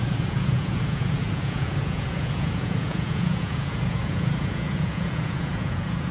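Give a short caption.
Steady outdoor forest ambience: a continuous low rumble under a steady high-pitched drone of insects, with no calls from the monkeys.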